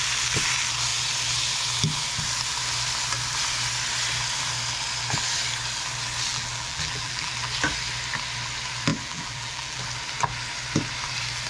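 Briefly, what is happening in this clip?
Ham steaks sizzling steadily as they fry in a skillet, with occasional sharp clicks of a metal fork against the pan as the slices are turned over.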